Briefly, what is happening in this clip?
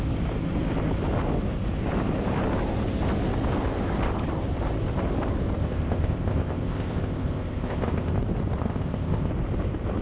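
Loud, steady wind rushing over the microphone, with a faint steady hum beneath it.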